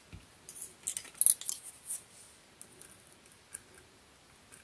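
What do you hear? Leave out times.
Lock pick clicking and scraping inside an ASSA 6000 lock cylinder as the pins are worked under tension: faint, irregular sharp ticks.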